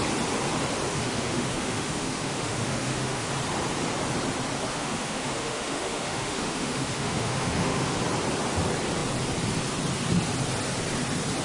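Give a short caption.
Steady rain falling during a thunderstorm.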